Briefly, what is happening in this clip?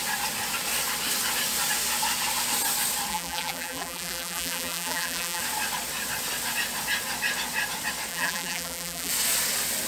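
Cold half-and-half hissing and sizzling as it is poured a little at a time into a hot butter-and-flour roux in a pan.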